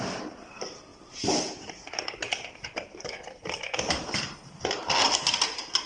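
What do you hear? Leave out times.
Plastic cover of a weatherproof wall socket being handled and pressed into place: irregular clicks, taps and scrapes of plastic on plastic and against the wall.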